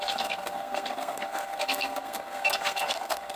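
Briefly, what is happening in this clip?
Saw chain being pulled by hand around the chainsaw bar, its links and cutters giving faint, irregular small metallic clicks and ticks over a steady faint hum.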